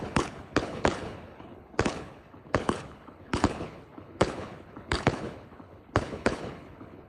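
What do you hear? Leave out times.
Consumer fireworks cake firing a rapid series of aerial bursts.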